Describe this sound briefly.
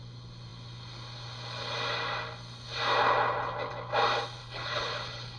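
A person breathing close to the microphone: several hissy breaths.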